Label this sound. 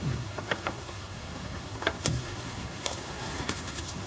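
syringe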